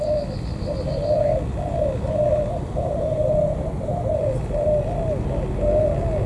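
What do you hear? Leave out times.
Spotted dove cooing.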